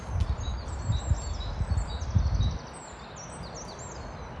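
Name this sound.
wind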